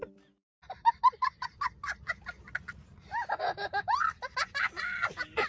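A person laughing in quick, short bursts, starting about a second in after a brief silence.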